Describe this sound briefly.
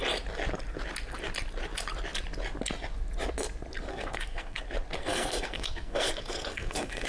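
Close-miked eating: wet biting and chewing of braised lamb shank meat.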